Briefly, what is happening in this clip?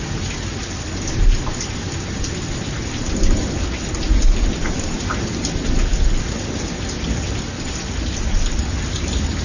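Steady rain falling.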